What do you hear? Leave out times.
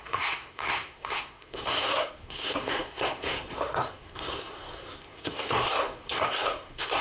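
Apples being peeled and cut with a small kitchen knife on a cutting board: a quick run of short scrapes and chopping strokes.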